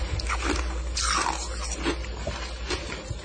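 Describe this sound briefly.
A person biting into and chewing chunks of freezer frost close to the microphone: repeated sharp, crunchy bites and chews at an uneven pace.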